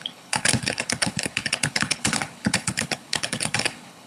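Typing on a computer keyboard: a quick, uneven run of key clicks lasting about three seconds, starting about half a second in, as a short title is typed into a text field.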